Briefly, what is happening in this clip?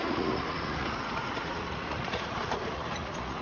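John Deere 6930 tractor's six-cylinder diesel engine pulling hard as it ploughs, with a steady drone.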